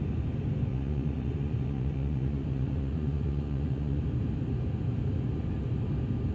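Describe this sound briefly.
Steady low drone of an ATR 42's turboprop engines and propellers, heard inside the cabin during the climb after takeoff, with faint steady tones above it.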